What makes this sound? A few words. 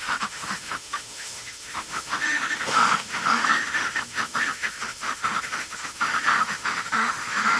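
duck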